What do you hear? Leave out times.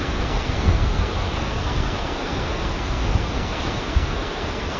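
Steady rushing wash of ocean surf, with irregular low rumbles of wind buffeting the microphone.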